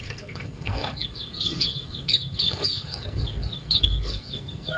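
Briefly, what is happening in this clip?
A group of caged Hume's white-eyes calling constantly.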